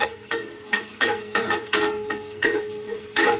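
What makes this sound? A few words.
wok stirring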